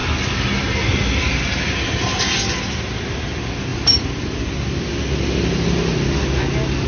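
Steady low rumble of street traffic and motorbikes, with one sharp click about four seconds in.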